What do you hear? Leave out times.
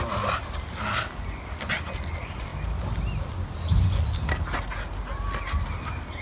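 A small dog whining and yipping excitedly as it plays, over a steady low rumble of wind on the microphone.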